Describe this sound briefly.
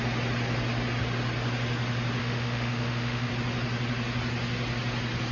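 Electric room fan running steadily: a constant low hum with an even hiss of moving air.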